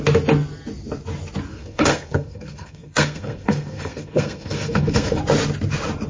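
Black plastic louvred air outlet vent being pressed onto its mounting ring on an aluminium chequer-plate heater box: handling scrapes with a series of sharp plastic clicks and knocks, the two loudest about one and a half and three seconds in.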